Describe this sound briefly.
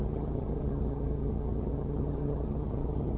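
Bajaj Dominar 400 motorcycle's single-cylinder engine running steadily under way, with wind and road noise on the helmet-mounted microphone.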